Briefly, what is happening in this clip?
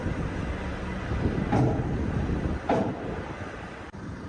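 Steady running of a parked truck.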